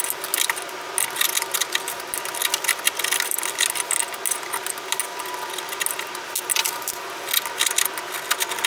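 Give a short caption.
Bench chisel paring walnut in a small notch: irregular short scraping and clicking strokes as chips are cut away. A steady low hum sits underneath.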